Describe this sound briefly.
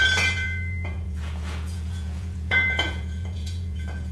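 Steel square tubing clinking and knocking against itself and a concrete floor, with magnetic welding squares clacking onto it as the pieces are set into a square frame. The first few knocks ring with a clear metallic tone. A low steady hum runs underneath.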